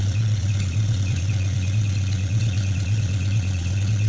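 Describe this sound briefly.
1948-style Farmall Cub four-cylinder flathead engine running steadily on choke, just fired up for the first time after new piston rings and a head gasket. A fast light ticking runs along with the engine's low hum.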